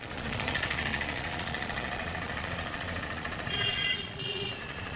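Street ambience: steady traffic noise with vehicle engines running, and two short high tones about four seconds in.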